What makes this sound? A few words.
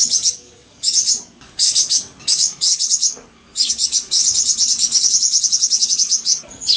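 cisticola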